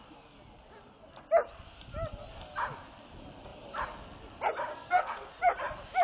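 A dog barking in short, high yelps: a few spaced apart from about one and a half seconds in, then a quicker run of about six near the end.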